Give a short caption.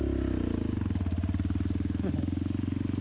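Dirt bike engine running at low trail speed.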